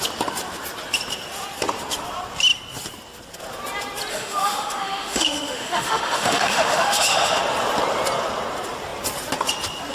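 Tennis rally on an indoor hard court: a string of sharp racket-on-ball strikes and ball bounces, with short squeaks of shoes on the court. Voices from the arena crowd rise in the middle.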